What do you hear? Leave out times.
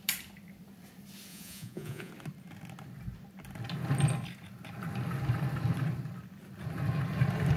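Hornby 9F OO-gauge model steam locomotive running along the track.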